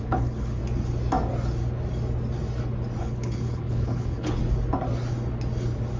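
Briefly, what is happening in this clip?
A spatula stirring sesame seeds as they dry-toast in a nonstick skillet: a steady scraping rustle of seeds against the pan, with a few sharp taps of the spatula on the pan.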